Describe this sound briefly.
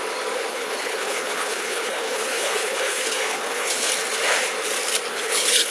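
A metal stirrer scraping and clattering through chopped raw vegetables in a large aluminium pot.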